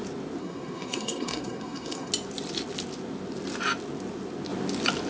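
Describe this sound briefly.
Knife and fork cutting chicken on a ceramic plate.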